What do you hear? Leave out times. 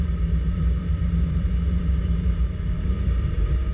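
Vespa GTS 300 ie scooter's single-cylinder four-stroke engine running steadily under way, with a heavy low rumble.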